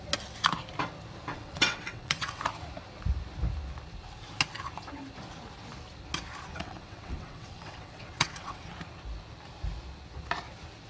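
A spoon stirring chopped fruit in whipped cream in a large bowl, its edge clinking and knocking against the bowl at irregular moments, several close together near the start and then one every second or two.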